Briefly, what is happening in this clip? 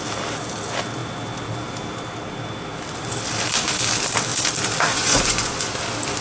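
A toasted sandwich frying in a nonstick pan, sizzling and crackling.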